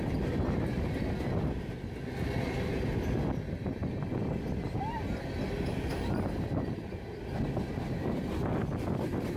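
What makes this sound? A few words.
freight train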